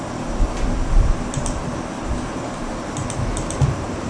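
Light clicks at a computer desk: a single click about one and a half seconds in, then a quick run of four or five clicks near the end, over a faint room hum.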